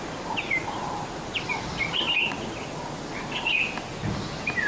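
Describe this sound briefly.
Small birds chirping and twittering, many short high calls and quick down-slurred notes overlapping continuously.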